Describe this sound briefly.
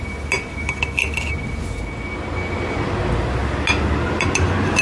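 Knife cutting a baumkuchen on a porcelain plate: scattered clicks and clinks of the blade against the plate.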